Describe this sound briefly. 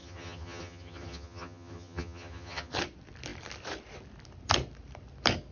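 Glossy slime loaded with foam beads and sequins being squeezed and folded by hand: continuous crackling and crinkling with many sharp sticky pops and clicks.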